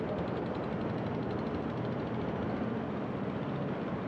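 Steady rushing background noise with faint voices calling out across the field, one briefly louder right at the start.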